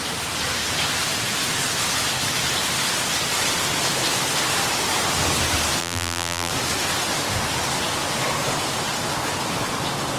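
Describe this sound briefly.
Water from a wall fountain spilling down a stone wall into a pool, making a steady hiss.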